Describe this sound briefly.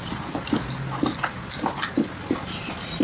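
A person chewing fried chicken, faint.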